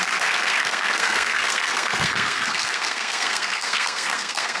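Audience applauding: many hands clapping in a dense, even patter that eases slightly over the last two seconds.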